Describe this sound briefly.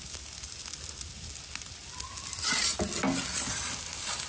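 Wood fire hissing and crackling inside an Ooni portable wood-fired pizza oven as a pizza cooks on its hot stone.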